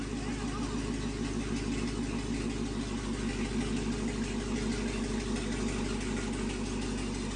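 Pickup truck's LS V8 engine running at a steady idle.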